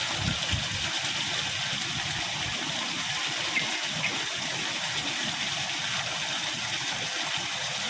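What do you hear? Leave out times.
Steady rushing outdoor noise with occasional low rumbles.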